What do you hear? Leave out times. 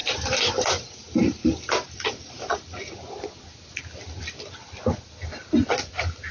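Raw chicken neck skin being pulled and peeled loose from the carcass by hand, making short, irregular wet squelches and sticky clicks.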